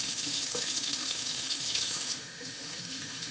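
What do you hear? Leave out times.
Kitchen tap running into a stainless steel sink while hands are washed under it.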